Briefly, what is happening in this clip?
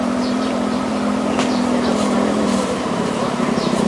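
Motor scooter engines: one running steadily.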